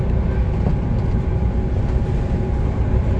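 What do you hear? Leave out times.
Scania CN94UB Omnicity single-deck bus under way, heard from inside the saloon: a steady low engine and road rumble with a thin whine that slowly rises and falls in pitch as the bus changes speed.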